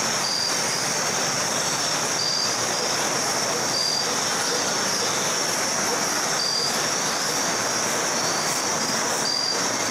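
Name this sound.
insects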